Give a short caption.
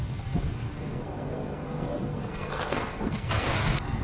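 Wind rushing over a GoPro's microphone as a skier runs downhill, over the hiss and scrape of skis on packed snow.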